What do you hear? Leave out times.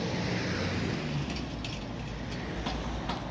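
Road traffic: cars and vans driving past close by on a multi-lane city street, with steady tyre and engine noise.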